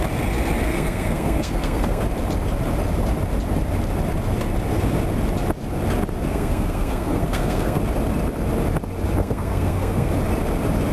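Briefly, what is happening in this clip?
Steady low rumble of a vehicle driving, its engine and road noise unbroken.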